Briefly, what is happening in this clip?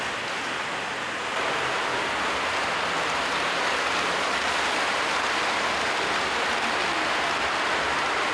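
Steady rushing background noise with no clear individual events.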